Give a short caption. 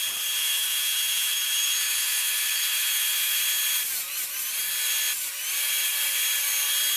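Tree-removal power equipment running steadily: a constant whine over a high hiss.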